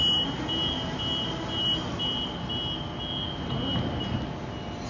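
Double-deck Sydney suburban train's door-closing warning: a high beep about twice a second, fading out about four and a half seconds in as the sliding doors shut.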